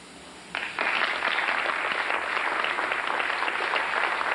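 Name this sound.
audience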